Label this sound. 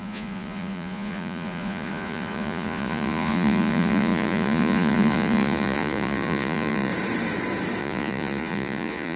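freight train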